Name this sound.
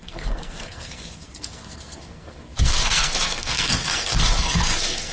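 plastic wrapper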